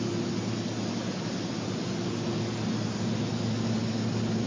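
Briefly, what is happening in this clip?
Steady, loud industrial noise of an automatic overlay (hardfacing) welding rig running on a mill grinding table, with a steady low electrical hum underneath.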